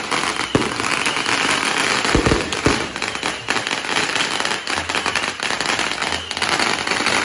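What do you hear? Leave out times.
Aerial fireworks going off overhead: many sharp bangs at irregular intervals over continuous crackling.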